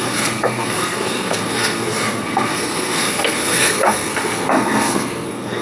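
Wooden spatula stirring chicken and peas in a stainless steel pan: irregular knocks and scrapes against the pan, a few seconds apart, the sharpest right at the end, over a steady faint hiss.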